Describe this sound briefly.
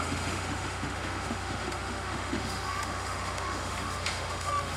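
Small Caterpillar crawler dozer's engine running steadily.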